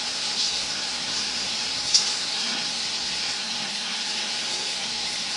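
A steady hum with a high hiss, and a couple of faint ticks about a half and two seconds in.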